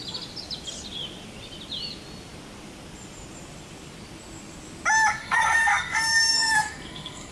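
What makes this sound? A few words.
rooster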